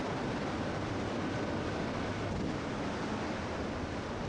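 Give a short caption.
Rushing wind on the microphone and churning surf and boat wake, over the low drone of passing powerboat engines.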